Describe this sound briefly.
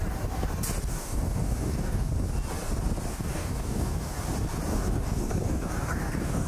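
Wind rushing over the microphone of a rider in a circling Astro Orbitor rocket, a steady low rumble.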